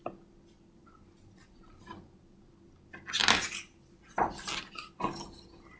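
Page of a hardcover picture book being turned and handled: a few faint, brief paper rustles in the second half, otherwise near silence.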